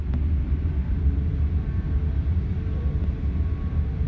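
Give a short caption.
Steady low rumble in the cabin of a Boeing 787-8 as it rolls and taxis after landing, its Rolls-Royce Trent 1000 engines at low power, with a few faint steady tones over the rumble.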